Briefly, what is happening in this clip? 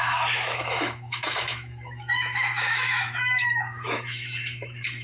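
A rooster crowing in the background.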